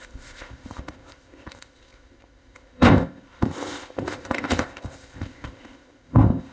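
Two sharp thunks about three seconds apart, as things land on a wooden tabletop, with lighter knocks and handling noise between them.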